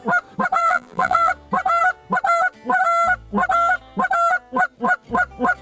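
Canada goose call blown by a hunter in a quick, rhythmic string of honks and clucks, about three to four a second, calling to incoming Canada geese.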